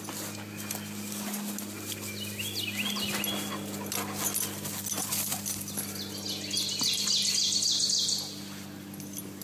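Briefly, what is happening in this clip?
Dogs panting and moving about on grass, with scattered small clicks and rustles.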